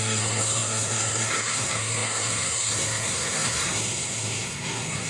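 Oxy-fuel cutting torch hissing steadily as its flame and oxygen jet cut through steel plate, with a steady low hum underneath.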